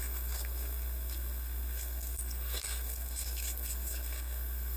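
A small rolled paper slip being unrolled by hand close to the microphone: faint paper rustling and crinkling, with one sharper crackle about three seconds in.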